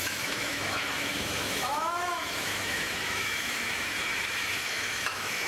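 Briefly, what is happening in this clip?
Milking-shed machinery running: a steady hiss and drone from the milking plant.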